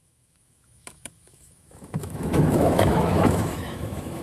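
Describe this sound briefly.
Handling noise from a camera carried by hand: cloth rustling against the microphone, knocks and rattles, in loud irregular bursts with short quiet gaps.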